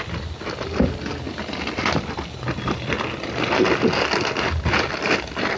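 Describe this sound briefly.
Plastic courier mailer bag rustling and crinkling as hands pull a small cardboard box out of it.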